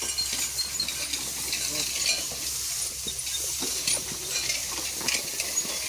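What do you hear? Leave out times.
Dry hay rustling and crackling as a horse-drawn hay rake is pulled through it by a pair of horses, with many small clicks and clinks.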